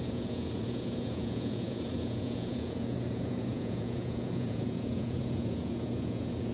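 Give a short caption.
No-frost refrigerator's evaporator fan running behind its frosted guard.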